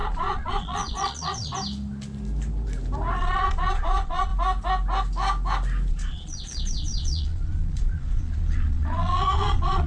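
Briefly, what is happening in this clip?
Chickens clucking in repeated bursts of rapid calls.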